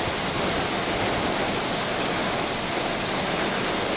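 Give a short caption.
Heavy wind-driven rain and high winds from a severe thunderstorm squall line, a steady loud rush of rain on pavement.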